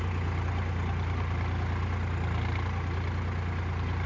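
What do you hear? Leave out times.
VST Shakti 9045 DI Viraaj XT tractor's diesel engine running steadily under load, heard close from the driver's seat, as it pulls a tine cultivator through the field.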